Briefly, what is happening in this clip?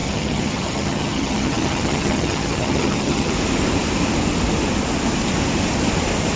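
A stream in spate pours over rocks in rapids and a small waterfall.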